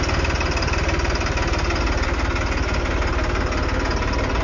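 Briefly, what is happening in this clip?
New Holland 3630 tractor's three-cylinder diesel engine running steadily at an even speed.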